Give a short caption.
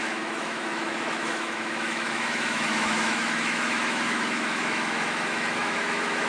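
Stock race car's engine heard from inside the cockpit at speed.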